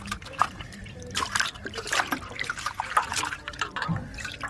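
Chicken feet being washed by hand in a steel bowl of turmeric water: irregular sloshing, splashing and dripping as the hands rub and lift them.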